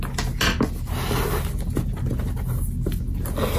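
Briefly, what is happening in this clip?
Leather lace rubbing and scraping as it is drawn through the leather loops of a baseball glove's web, in a few drawn-out pulls.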